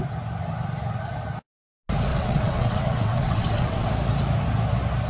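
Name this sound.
background noise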